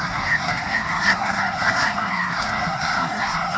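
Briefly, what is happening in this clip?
A huge flock of snow geese calling all at once.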